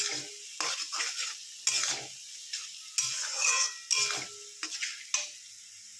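Metal spatula scraping and stirring chopped onions and ginger-garlic paste frying in oil in a steel kadai, over a steady sizzle. Several quick scraping strokes stop about five seconds in, leaving only the sizzle.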